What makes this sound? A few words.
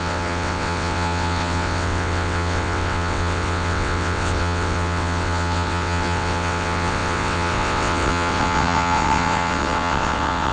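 bus engine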